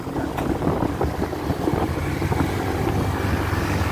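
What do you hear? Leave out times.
Motorcycle engine running under way, heard from the rider's seat with wind buffeting the microphone.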